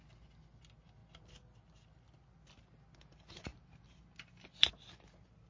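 Scattered small clicks and knocks from objects being handled, with one sharp click about four and a half seconds in.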